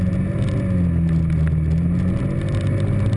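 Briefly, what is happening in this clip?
ATV engine idling, revving briefly and dropping back to idle.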